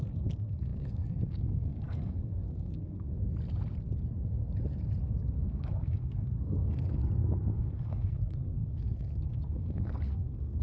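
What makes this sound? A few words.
wind noise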